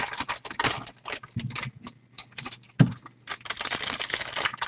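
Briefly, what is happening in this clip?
Plastic wrapping on a box of trading-card packs being torn open and crinkled by hand, in uneven bursts of crackling with short pauses between them.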